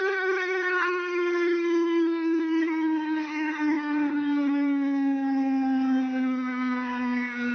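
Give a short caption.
Federal Signal 3T22 three-tone outdoor warning siren on a test run.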